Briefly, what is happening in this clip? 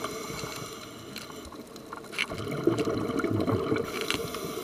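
Scuba diver breathing through a regulator underwater: a short hiss on each inhale.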